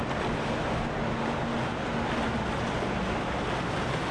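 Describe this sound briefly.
Boat engines running, mixed with water noise and faint voices.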